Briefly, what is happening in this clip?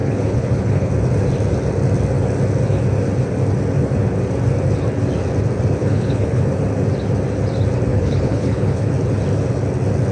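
Steady low outdoor rumble at an even level.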